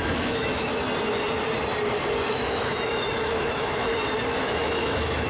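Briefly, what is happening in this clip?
Double-stack intermodal well cars rolling past: a steady clatter of steel wheels on rail, with a steady ringing tone and faint wavering wheel squeals.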